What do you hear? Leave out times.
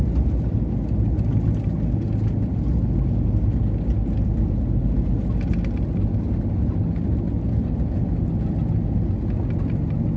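Jet airliner cabin noise during landing.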